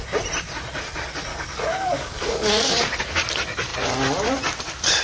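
A dog whining faintly: several short whines that rise and fall in pitch, spread over a few seconds.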